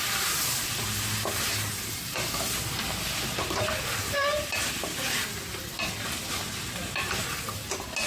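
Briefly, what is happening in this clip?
Food sizzling as it fries in a stainless steel pan while a spatula stirs it, with irregular scrapes and knocks of the spatula against the pan.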